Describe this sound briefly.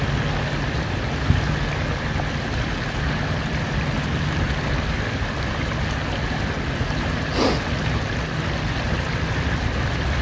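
Steady rush of flowing water running over rocks.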